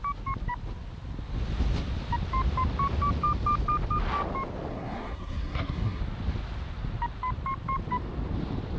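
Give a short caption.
Paragliding variometer beeping in repeated bursts of quick short beeps.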